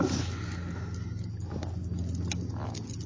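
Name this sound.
dog tags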